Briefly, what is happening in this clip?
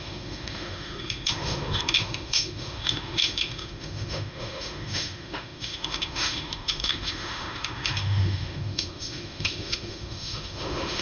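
Small sharp plastic clicks and handling noises from a Gillette Fusion5 razor, its cartridge and its plastic packaging.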